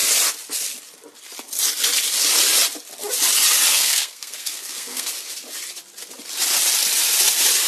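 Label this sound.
cardboard box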